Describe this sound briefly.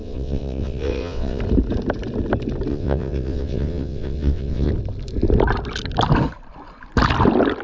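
Underwater noise at a freediver's camera housing as he swims up toward the surface: water rushing and gurgling past the housing, with many scattered knocks and clicks.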